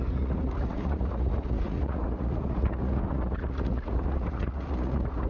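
Wind rushing over the camera microphone of a mountain bike on a trail, with a steady low rumble and scattered small clicks and rattles throughout.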